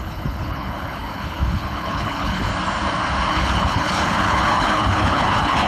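A Sheffield Supertram tram approaches along street track and passes close by. Its running noise grows steadily louder throughout.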